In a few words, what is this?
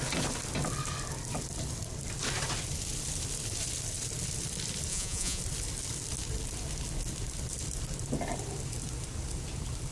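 frying food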